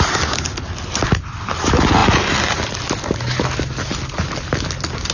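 Diamond painting canvas with its clear plastic cover film being unrolled from a tube by hand: crinkling and rustling handling noise, with a louder rustle about two seconds in.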